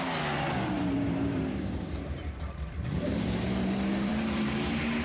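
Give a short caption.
Jeep Grand Cherokee engine revving under load on a muddy offroad course.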